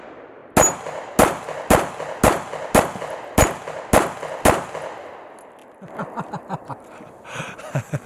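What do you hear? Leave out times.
Springfield Armory Hellcat 9mm micro-compact pistol firing.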